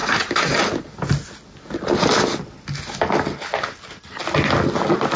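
Paper rustling and a fabric project bag being handled as a printed chart and a spiral-bound chart booklet are pulled out, in irregular bursts with a few small clicks.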